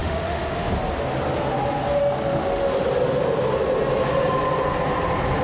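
Rushing white water of a river-rapids ride around a moving round raft, a steady rumble with a wavering whine over it.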